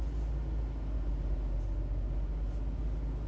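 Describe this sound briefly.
Steady low rumble of a Transjakarta double-decker bus running, heard from inside the passenger cabin.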